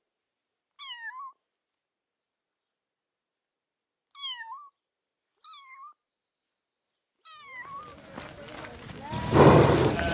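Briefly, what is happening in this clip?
A domestic cat meowing: five short meows with silence between them.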